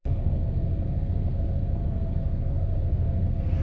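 Steady low rumble of a car heard from inside the cabin, with a faint steady hum above it. It begins abruptly a moment in.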